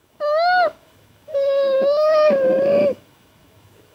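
A child's high-pitched vocal imitation of a monster's cry: a short call that rises and falls, then a longer one held on one pitch.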